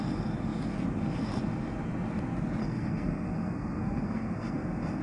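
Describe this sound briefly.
Steady low rumble of heavy road traffic heard from high above the road.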